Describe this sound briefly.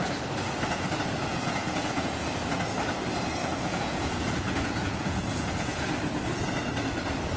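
Double-stack intermodal freight train passing, the steel wheels of its well cars running steadily and loudly on the rails.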